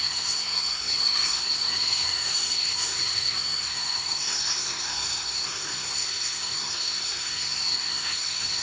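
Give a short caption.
Water jets from a row of spray nozzles hissing steadily onto an LED high bay lamp and a steel mesh conveyor in a waterproof spray test, with a thin high whine under the hiss for most of the time.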